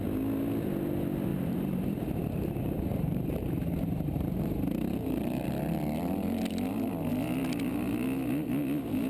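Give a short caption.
Motocross bike engine heard from the rider's helmet camera, revving up and down continuously as the rider accelerates, shifts and rolls off around a dirt track.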